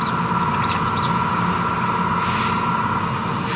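Steady mechanical hum with a constant high whine, which stops about three and a half seconds in.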